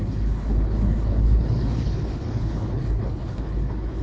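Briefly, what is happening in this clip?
Low, steady rumble of a car's engine and tyres on the road while driving, heard from inside the car, swelling a little now and then.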